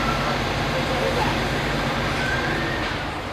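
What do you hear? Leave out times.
Diesel engine of a lorry-mounted crane running steadily, a low drone as it powers the crane's hydraulics lowering a load.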